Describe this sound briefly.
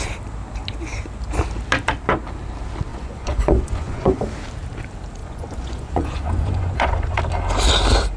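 Close-up eating sounds of cold spicy noodles and raw beef: slurping, chewing, and short clicks of chopsticks and metal tongs against bowls.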